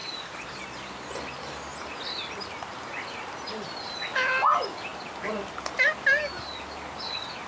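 A domestic cat meowing, with a loud call a little past the middle and two shorter ones soon after, begging for more whitebait.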